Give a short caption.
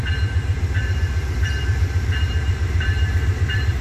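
Diesel locomotive running with a steady low throb.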